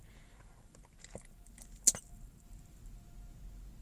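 A few faint, scattered clicks and ticks over a low hum, with one sharper click about two seconds in.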